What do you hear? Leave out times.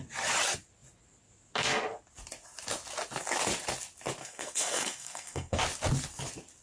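A sealed box of 2020 Bowman baseball cards being unwrapped and opened by hand, its foil card packs taken out: tearing and crinkling of wrapping and foil with small taps of cardboard, on and off with short pauses.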